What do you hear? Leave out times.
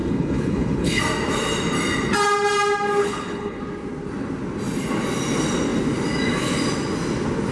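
New York City Subway D train pulling into a station, its wheels rumbling steadily on the rails.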